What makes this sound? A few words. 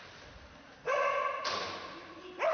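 dog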